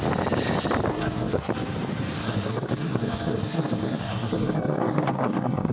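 Steady vehicle and road noise heard from inside an open-sided vehicle moving along a highway, with wind buffeting the microphone in crackling gusts that get thicker near the end.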